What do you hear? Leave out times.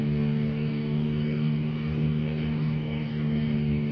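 Motorcycle engine running steadily on the move.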